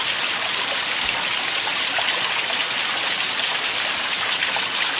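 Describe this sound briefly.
Wood cooking fire burning with a steady hiss and faint scattered crackles.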